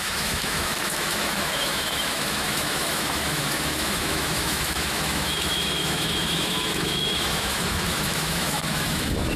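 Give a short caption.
Heavy rain pouring steadily, a close, even hiss of rainfall.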